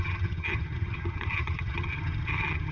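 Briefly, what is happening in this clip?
ATV engine running steadily along a rough dirt trail.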